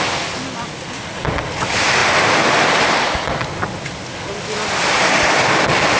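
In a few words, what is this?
ocean waves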